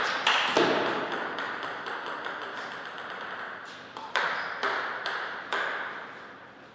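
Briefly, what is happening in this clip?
Table tennis ball clicking sharply off the table and rackets in fast rallies, each hit ringing briefly in an echoing hall, with short pauses between points.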